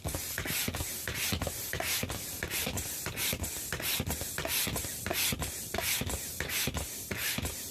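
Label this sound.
air pump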